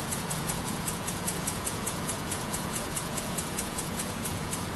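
Tiny brass single-acting model steam beam engine running on the heat of a small candle, giving a faint, even, fast ticking at about five strokes a second.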